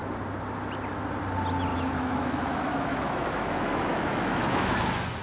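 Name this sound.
car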